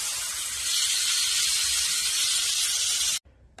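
Airbrush spraying paint from a siphon-feed bottle: a steady hiss of compressed air that cuts off suddenly about three and a half seconds in.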